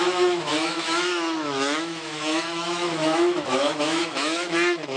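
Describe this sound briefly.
Sport quad bike (ATV) engine revving hard and repeatedly, its pitch rising and falling over and over as the quad is thrown through tight turns on pavement.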